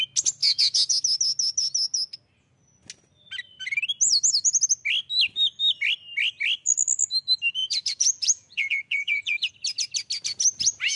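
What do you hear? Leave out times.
A caged tledekan gunung, a blue flycatcher, singing in full voice: long runs of fast trills and whistled notes that swoop up and down, broken by a few short pauses.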